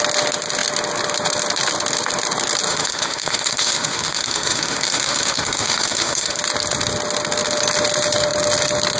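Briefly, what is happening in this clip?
Large bonfire of brush, branches and lumber crackling steadily with many sharp pops and snaps.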